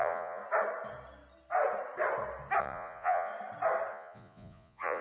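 A dog barking repeatedly, about eight barks in quick runs roughly half a second apart, each one echoing off the room's hard surfaces.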